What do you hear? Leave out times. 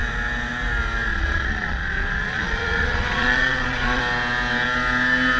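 Snowmobile engine heard from the rider's seat.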